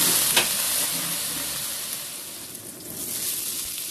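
Food sizzling in a wok: chicken and potato pieces in a reduced sauce, with one sharp knock about half a second in. The sizzle fades around two seconds in, then a softer sizzle follows from a whole fish and ginger slices frying in oil.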